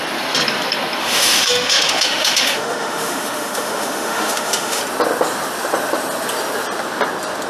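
Steady factory-floor noise with light metallic clinks and knocks as aluminium engine parts, a Porsche flat-six cylinder head and camshafts, are handled and fitted: a cluster of sharp clinks between a half and two and a half seconds in, and a few more later.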